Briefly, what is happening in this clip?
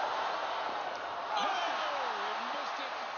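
Tennis rally on a hard court.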